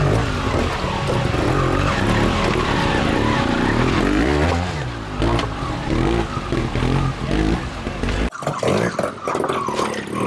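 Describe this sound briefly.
Trials motorcycle engine revving in short bursts as the bikes pick their way up a rocky section, with knocks and clatter from the tyres and frame striking rock.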